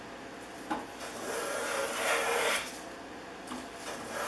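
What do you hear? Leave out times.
Stanley No. 130 double-end block plane, its iron set in the other end, pushed along the edge of a wooden strip in three slow strokes, each a steady shearing hiss of the blade cutting a shaving.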